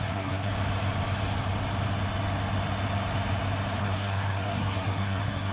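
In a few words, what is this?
diesel machinery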